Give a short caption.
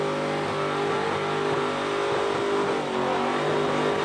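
A vehicle's engine held at high revs during a burnout, its drive tyres spinning in a cloud of smoke.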